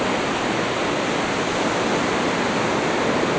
Scarborough, UK - Autumn, North Bay, Scarborough, UK
Binaural field recording of North Bay, Scarborough, UK. A very windy day with rough sea.
13 October 2012, 06:00